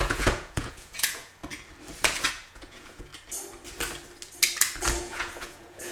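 Cellophane shrink-wrap crinkling and tearing as it is pulled off a cardboard trading-card box, and a box cutter slitting the box open, heard as a run of irregular sharp clicks and rustles.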